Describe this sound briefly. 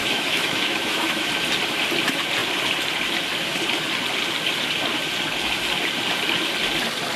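Cooking and water sounds across a few cuts.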